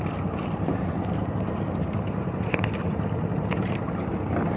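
Fishing net being hauled in over the side of a small wooden boat: a steady wash of water running and dripping off the net, with a few light knocks.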